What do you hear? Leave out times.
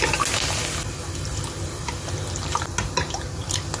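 Batter-coated perilla leaf deep-frying in hot oil: a hissing sizzle full of small crackles and pops.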